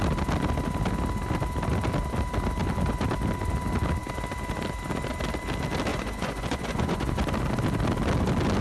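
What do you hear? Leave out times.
Helicopter in flight heard from inside the cabin: steady, loud engine and rotor noise with a constant high whine over it.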